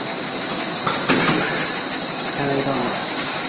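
Automatic grab-type carton packing machine running, a steady mechanical hum with a thin high whine, and sharp clicks from the mechanism a little over half a second in.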